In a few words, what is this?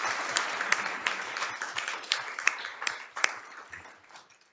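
applause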